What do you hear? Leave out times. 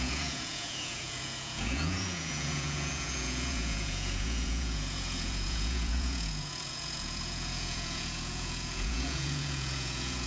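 Nissan Patrol 4WD's engine running under load while its electric winch hauls the vehicle up a steep dirt slope, the revs rising and falling several times.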